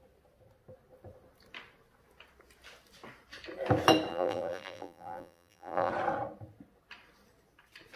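Empty glass jars being handled and set down on a bench while honey is bottled from a bucket's tap: faint clicks, then a sharper knock of glass about three and a half seconds in. A short muffled sound follows a couple of seconds later.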